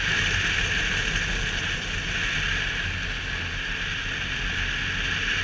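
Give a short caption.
Steady wind rushing over a helmet-mounted camera's microphone on a BMW R 1200 GS motorcycle at road speed, with the bike's boxer-twin engine and tyre noise as a low drone underneath.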